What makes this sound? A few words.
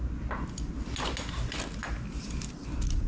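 metal parts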